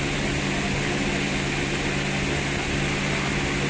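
Electric pedestal fans running: a steady drone with a constant low hum.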